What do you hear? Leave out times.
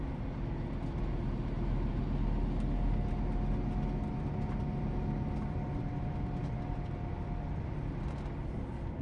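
Cabin noise of a Scania Citywide diesel-electric hybrid bus under way: steady low drivetrain and road rumble.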